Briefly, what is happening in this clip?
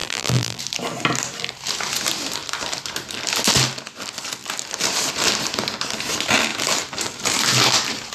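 Plastic courier mailer bag and its packing tape crinkling and crackling irregularly as hands handle it and pull it open.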